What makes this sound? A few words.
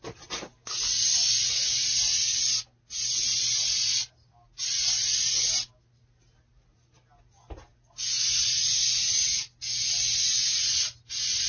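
spray can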